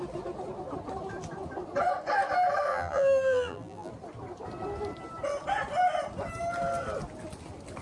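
Minh Du roosters crowing twice, about two seconds in and again about five seconds in, each crow a drawn-out call that falls in pitch at the end, over the steady clucking of a large foraging flock of chickens.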